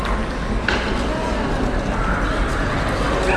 Sanderstraße, Berlin, Deutschland - car-free Sunday afternoon, short walk
walking and listening to street sounds, Sunday afternoon early Summer, all cars have temporarily been removed from this section of the road, in order to create a big playground for kids of all ages, no traffic, no traffic noise, for an afternoon, this street has become a sonic utopia.
(Sony PCM D50, Primo EM172)
6 June 2021